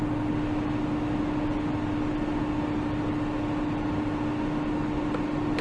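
Steady machine hum, one held tone over a hiss of moving air, with a faint click about four and a half seconds in as a button on the fan's VFD keypad is pressed.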